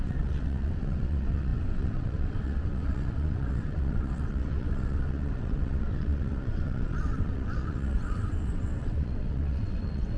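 Steady low outdoor rumble, with a few short bird calls about six and a half to seven and a half seconds in.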